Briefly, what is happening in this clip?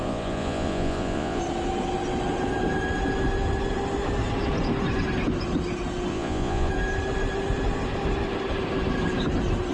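Go-kart engine running at speed.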